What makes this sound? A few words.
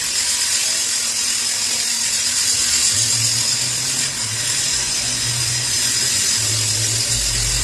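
milling machine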